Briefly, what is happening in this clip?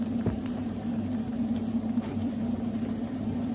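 Chopped leeks being dropped by hand into a large hot stockpot of vegetables, a light patter with a few soft ticks, over a steady low hum.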